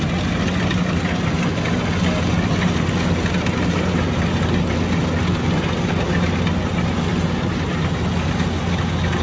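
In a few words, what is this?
combine harvester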